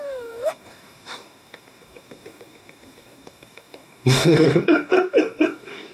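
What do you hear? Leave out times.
A man imitating a cat's meow with his mouth.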